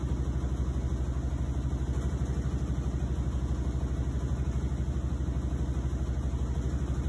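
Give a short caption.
Whirlpool WTW5010LW top-loading washing machine running with a steady, loud low hum and rumble that does not let up. The owner likens the noise to a freight train, while Whirlpool's technician says it is normal for this machine.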